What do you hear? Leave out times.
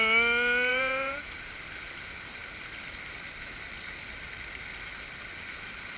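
River water rushing steadily over rocks.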